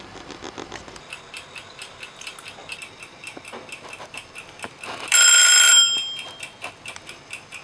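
Wind-up egg-shaped plastic kitchen timer ticking, about four ticks a second, with its bell ringing briefly about five seconds in: the set time is up, here the five minutes of simmering.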